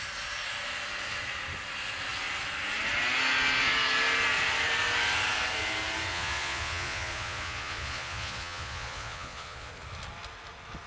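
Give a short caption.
Airplane flying over.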